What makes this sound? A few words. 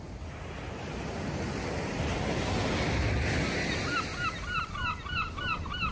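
waves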